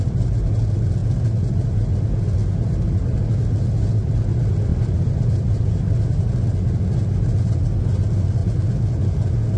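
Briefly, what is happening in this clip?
Boeing 737-800 cabin noise over the wing while taxiing: its CFM56-7B turbofans run at low thrust as a steady low drone, with no build-up of power.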